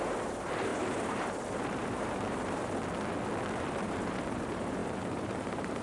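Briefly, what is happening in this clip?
Light helicopter's engine and rotor running steadily, heard from inside the cabin in low flight.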